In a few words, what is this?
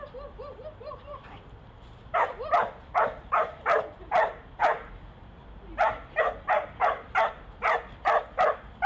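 dog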